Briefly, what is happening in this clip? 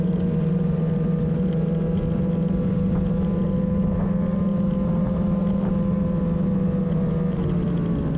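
A motor vehicle engine running steadily at an even speed.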